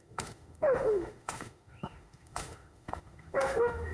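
A dog barking in short bursts: one bark about a second in and two close together near the end, with a few sharp clicks between them.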